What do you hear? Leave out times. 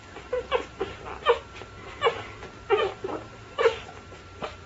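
Young puppies squeaking and whimpering while they nurse.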